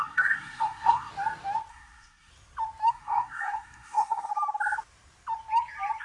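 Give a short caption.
Indian scimitar babbler calling: repeated phrases of mellow whistled hoots on one pitch, with short upslurred notes mixed in. The phrases come in quick runs separated by brief pauses.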